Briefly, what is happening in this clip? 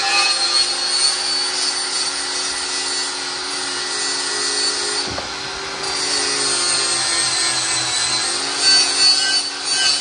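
Cordless angle grinder with an abrasive flap or Scotch-Brite-type disc running against sheet-metal engine tin, a steady high whine with rubbing.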